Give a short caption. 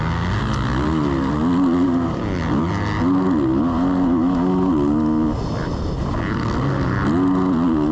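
Motocross bike engine revving hard, its pitch rising and falling over and over with the throttle and gear changes, heard from a camera mounted on the bike, with wind noise.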